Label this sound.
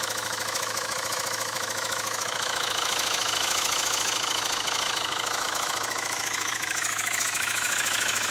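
motorcycle engine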